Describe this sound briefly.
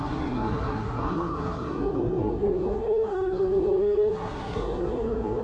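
Sport motorcycle engine on a track, recorded onboard with heavy wind rush.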